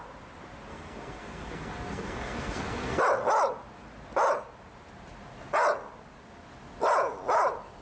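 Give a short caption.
A dog barking in short, loud barks, about a dozen in all, singly and in quick pairs and clusters, over a rushing background noise that swells between the barks.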